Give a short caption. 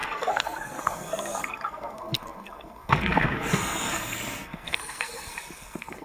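Scuba diver breathing through a regulator.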